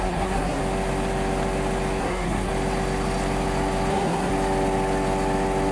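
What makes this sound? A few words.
truck engine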